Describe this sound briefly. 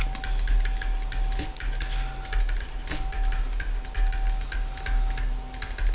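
Pen stylus tapping and scratching on a tablet screen while handwriting, a quick irregular run of small clicks, over a steady low electrical hum.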